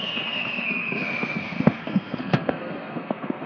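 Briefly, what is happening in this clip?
Ground fireworks crackling and popping in a rapid, irregular string.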